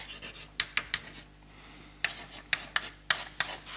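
Chalk writing on a blackboard: a run of short, irregular taps and scratches, sparser in the middle, over a faint steady room hum.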